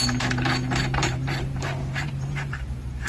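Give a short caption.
A large CO2 cartridge being screwed by hand into the back of a Sig Sauer MPX CO2 pellet rifle: a run of small metallic clicks and scrapes from the threads.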